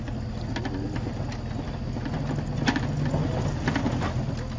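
Land Rover engine running steadily as it drives over rough grassland, with a few sharp clicks and rattles scattered through.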